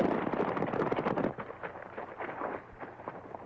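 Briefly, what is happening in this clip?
Horses galloping on hard ground.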